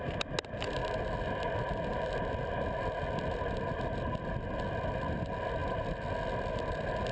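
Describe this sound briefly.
Steady rush of wind over an action camera and tyre noise on asphalt while riding a road bike, with a few brief knocks from bumps in the road.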